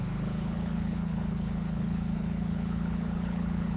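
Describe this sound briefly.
ATV engine running under steady throttle.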